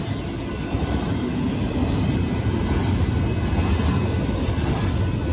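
Union Pacific double-stack intermodal train passing close by at speed: a steady rumble and clatter of the well cars' wheels on the rails, growing a little louder about half a second in.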